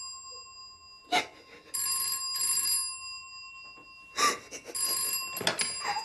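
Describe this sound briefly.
A landline telephone's bell ringing in pairs of short rings, British double-ring style.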